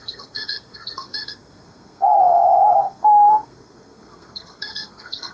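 Diamond dove cooing: one long coo a little over one and a half seconds in, then a shorter second coo. Small birds chirp in quick high notes at the start and again near the end.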